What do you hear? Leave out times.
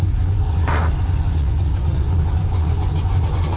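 Cammed 370-cubic-inch LS V8 running at low speed, heard from inside the truck's cab.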